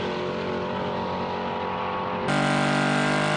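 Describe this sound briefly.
A dragster's V8 engine idles steadily at the starting line.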